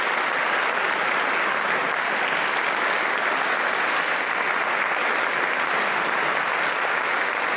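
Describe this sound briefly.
Large audience applauding steadily in a concert hall, a dense, even clapping that neither builds nor fades.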